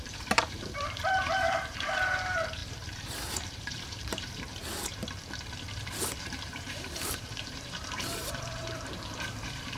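A knife knocks twice on a wooden board, then a vegetable peeler scrapes strips of skin off a sponge gourd in short strokes about once a second. A rooster crows in the background about half a second in, with a fainter crow near the end.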